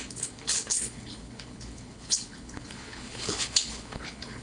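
Close-up wet eating sounds: chewing, lip smacks and sucking on seasoned shrimp, in irregular sharp clicks and squishes.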